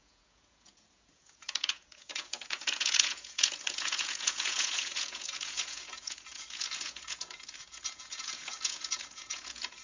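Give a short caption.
Popped popcorn poured onto a ceramic plate: a dense patter of light pieces clicking and rustling against the plate and each other. It comes in two pours.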